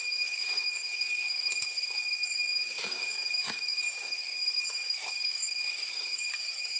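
Steady, high-pitched insect drone holding one unchanging pitch, the constant buzz of forest insects.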